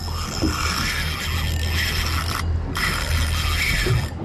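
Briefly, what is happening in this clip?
Penn Slammer spinning reel working under load against a big sailfish, its gears and ratchet running steadily.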